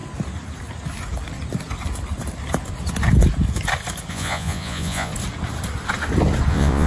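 Hoofbeats of a horse trotting on soft sand arena footing, a steady run of dull knocks that grows louder as the horse comes close, with one louder thud about three seconds in.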